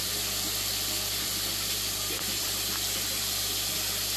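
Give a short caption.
Aquarium air-driven sponge filter and its pump running: a steady low hum under an even hiss of bubbling water.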